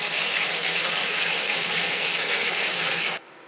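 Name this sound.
bath tap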